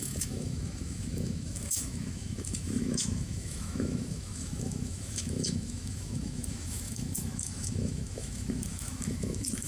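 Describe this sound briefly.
Cat purring close up, a low purr that swells and fades in a steady rhythm, with scattered sharp wet clicks of a kitten suckling at its mother's teats.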